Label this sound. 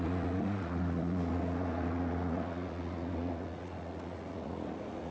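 jet engine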